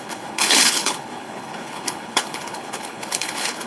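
Small plastic action-figure parts being handled: a run of light clicks and rustles, the loudest cluster about two-thirds of a second in.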